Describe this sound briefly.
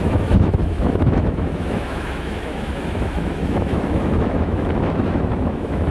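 Wind blowing across the camera microphone, a loud, uneven rumble that swells a little now and then.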